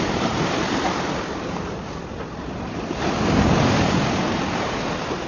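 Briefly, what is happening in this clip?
Wind buffeting the microphone in gusts over a steady rush of sea.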